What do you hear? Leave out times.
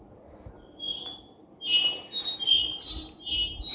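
A person slurping spicy instant noodles and sucking air in through the lips, heard as a run of short, high, squeaky whistles in bursts.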